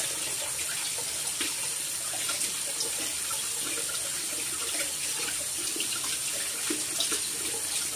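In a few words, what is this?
water tap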